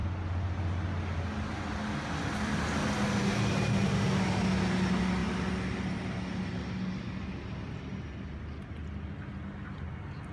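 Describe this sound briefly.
Road traffic: a steady low engine hum with vehicles passing.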